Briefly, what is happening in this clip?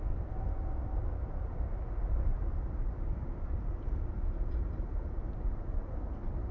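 Twin-engine jet airliner at takeoff thrust, climbing away: a steady low rumble with faint steady hums in it.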